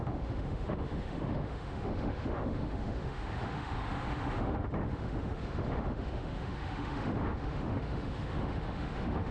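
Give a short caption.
Loud, steady wind noise buffeting the microphone of a camera on a road bike riding at about 30 km/h.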